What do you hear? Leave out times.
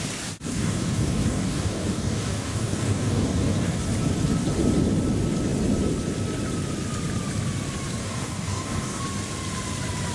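Heavy thunderstorm rain pouring down in a steady hiss.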